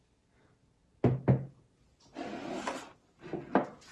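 A glass liqueur bottle and ceramic cups being set down on a wooden table: two sharp knocks a little after a second in, some handling noise, then two more knocks near the end.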